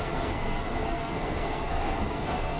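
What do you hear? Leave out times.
Class 317/7 electric multiple unit running on the line: a steady rumble of wheels on rail with a whine from its nose-suspended traction motors.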